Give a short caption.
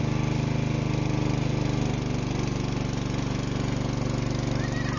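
Tiger GX200 single-cylinder four-stroke petrol engine running steadily while driving a water pump under load.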